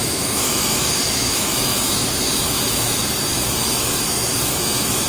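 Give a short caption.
Polishing mop on a buffing machine spinning steadily while a bare-steel tube is pressed against it: a continuous motor hum and whirr with the hiss of the part against the compound-loaded mop. This is the first polish, taking out the scratches left by linishing.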